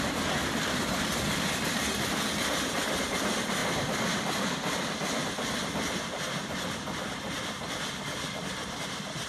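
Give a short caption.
Norfolk Southern manifest freight train's autorack and empty flat cars rolling past close by: a steady rumble with the rapid clicking of wheels over the rail joints.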